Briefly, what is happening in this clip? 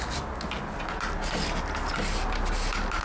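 Diffuser cover being slid along a slimline LED mounting profile by hand: faint scraping with scattered small clicks and ticks.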